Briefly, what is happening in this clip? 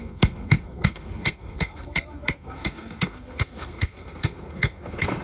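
Hammer driving a tent peg.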